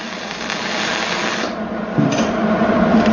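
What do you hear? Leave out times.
Hobart Handler 140 MIG welder tack-welding steel guardrail posts to a truck-wheel rim.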